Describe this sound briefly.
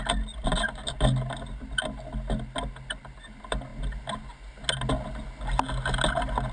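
Whitewater of a Class IV river rapid rushing loudly around an inflatable raft, with a heavy low rumble and many sharp splashes of waves hitting the raft.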